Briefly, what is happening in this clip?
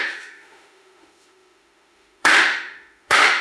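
A big hammer pounds on a wood block set over a cylinder sleeve, driving the sleeve down into a Ford 8N tractor's engine block. There are nine sharp blows, each with a short ringing tail.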